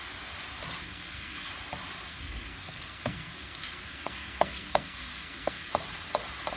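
Sliced hotdogs frying in a metal wok with a steady sizzle while being stirred with a spatula. From about halfway in, a run of sharp clicks and taps sounds as the spatula knocks against the pan, two of them louder than the rest.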